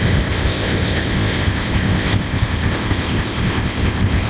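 Cruiser motorcycle's engine running steadily at cruising speed, a steady low drone under an even rush of wind and road noise.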